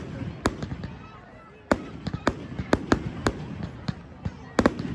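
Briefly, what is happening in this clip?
Fireworks display: an irregular, rapid string of sharp bangs and crackles over a low rumble.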